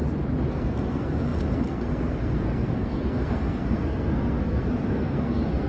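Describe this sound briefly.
Steady low ambient rumble in a large, open, empty stadium structure, with no distinct events.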